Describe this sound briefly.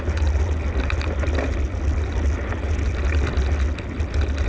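Mountain bike rolling over a dirt singletrack, its tyres crunching and the bike rattling with sharp knocks over bumps. Under it, a steady low rumble of wind and vibration on the bike-mounted camera's microphone.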